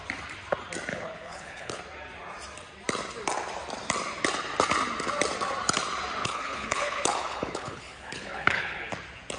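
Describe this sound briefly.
Pickleball being played in a large indoor hall: paddles strike a plastic ball and the ball bounces on the court, giving sharp hits at irregular intervals throughout, with people's voices talking over them.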